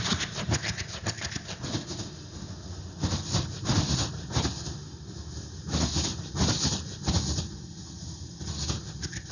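A mimicry artist's vocal imitation of a train running at speed: a rapid clickety-clack of wheels over rail joints over a low rumble, made with the mouth through a PA. The clatter swells and eases every few seconds.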